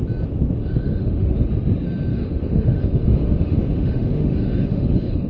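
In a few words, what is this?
variometer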